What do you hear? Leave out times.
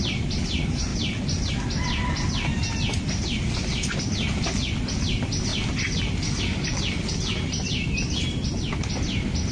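Outdoor ambience.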